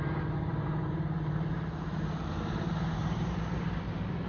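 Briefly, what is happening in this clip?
Douglas DC-3's twin radial piston engines droning steadily as the airliner flies past, slowly fading over the stretch.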